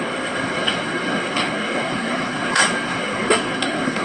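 Four light clicks and clinks of a ceramic bowl as food is picked from it by hand, the loudest about three-quarters of the way through, over a faint steady hum.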